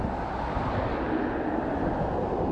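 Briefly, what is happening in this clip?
Road traffic heard from a moving bicycle, with wind rumbling on the chest-mounted microphone; vehicles swell past several times.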